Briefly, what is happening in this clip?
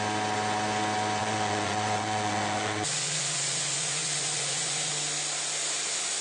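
Seco Minimaster Plus carbide end mill side- and trochoidal-milling a steel block in a machining spindle: a steady, whining cutting tone over hiss. Its pitch and level change abruptly a few times.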